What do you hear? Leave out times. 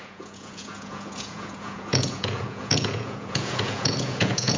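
Marbles rolling and clattering down a wooden Quadrilla marble run, a dense run of quick clicks and pings as they hit the wooden track, the spiral and each other.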